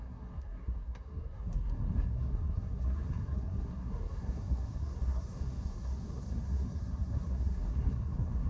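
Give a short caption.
Road noise inside a moving car with a side window open, a heavy low rumble from the car driving.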